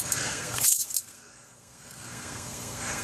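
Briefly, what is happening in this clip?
McNab dog whining with short yips, over and over, eager to play.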